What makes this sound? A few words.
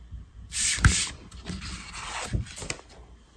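paper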